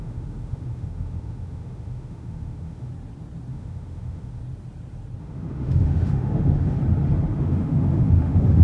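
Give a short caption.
Road and engine noise heard from inside a moving car.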